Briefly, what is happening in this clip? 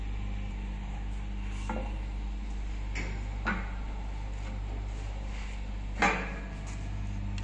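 Several short knocks and clinks as the surgical light's metal pipes and fittings are handled and fitted together.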